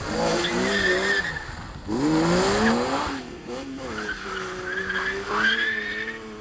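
Car engine revving hard with tyres squealing. The revs climb steeply a little over one and a half seconds in, drop back, then hold fairly steady while the squeal rises again near the end.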